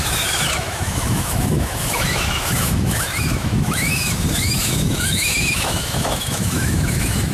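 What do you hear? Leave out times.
Electric motors of radio-controlled crawler trucks whining in short rising and falling bursts as they are throttled up a sandy bank, over heavy wind buffeting the microphone.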